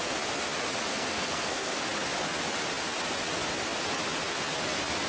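Waterfall: a steady rush of falling water with no break.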